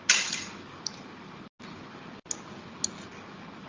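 A few faint, sharp clicks from someone working a computer, over the low steady noise of an open video-call microphone that cuts out briefly twice.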